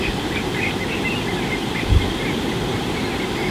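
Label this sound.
bird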